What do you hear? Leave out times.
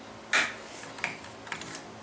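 Irregular clatter of metal rapid-action clamps being released and handled, with wooden jig pieces knocked and shifted as the mallet barrel is freed from the routing jig: a scattered series of sharp clacks and short rattles.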